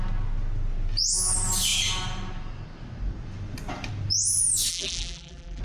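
Baby monkey giving two loud, high-pitched squealing calls, each sliding down in pitch, with fainter pitched whimpers before them. A few sharp clicks near the end, as the lid goes back on a metal formula can.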